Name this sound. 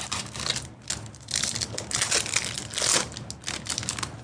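card pack wrapper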